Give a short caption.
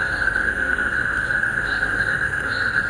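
Crickets and other night insects calling together.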